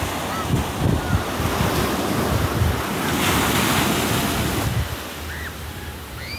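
Ocean surf rushing with wind, and wind buffeting the microphone in gusts. The rush swells about three and a half seconds in and eases off after five seconds.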